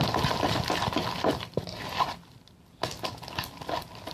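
Quick, irregular crackling and clicking as sticky glue-and-detergent slime is worked by hand. The sound stops for a moment just past halfway, then resumes more sparsely.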